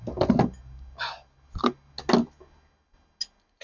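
Short metallic clinks and knocks of a spanner and socket tools being handled at a truck's chassis as a corroded bolt comes free: four louder ones in the first two and a half seconds, then a couple of faint ticks near the end.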